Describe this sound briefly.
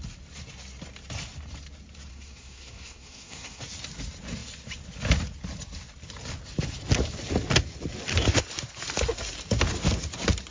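Street traffic: a truck's engine running low at the junction and cars going by.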